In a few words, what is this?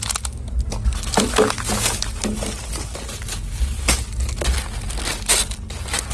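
plastic bags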